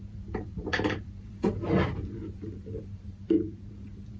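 Rustling and knocking of gear being handled and packed into a sports bag, in short separate bursts, with a sharp click about three and a half seconds in. A louder rushing noise starts at the very end, over a low steady hum throughout.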